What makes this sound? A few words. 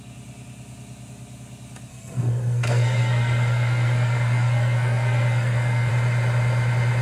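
lathe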